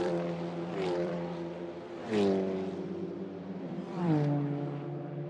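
Endurance race cars passing one after another at speed, about four in turn. As each car goes by, its engine note drops in pitch. The loudest pass comes about two seconds in.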